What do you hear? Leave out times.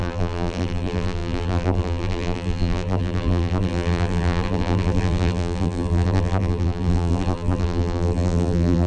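Wind buffeting the microphone and tyres rumbling on a dirt trail during a mountain-bike descent, with frequent knocks and rattles from the bike over bumps.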